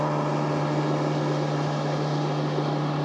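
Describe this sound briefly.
Boat motor running steadily: a constant low hum under an even hiss, with no change in speed.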